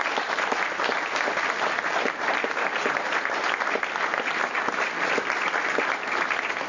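Audience applauding steadily: dense, even hand-clapping.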